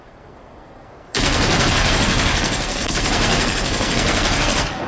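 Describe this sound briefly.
Machine-gun fire.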